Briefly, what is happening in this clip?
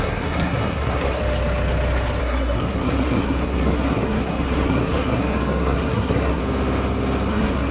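International 844S tractor engine running steadily under load while pulling a harrow, heard from inside the cab.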